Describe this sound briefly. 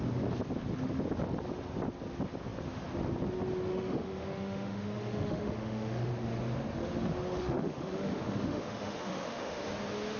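Yamaha jet ski engine running at speed, its pitch rising and falling as the rider throttles through turns, with wind buffeting the microphone.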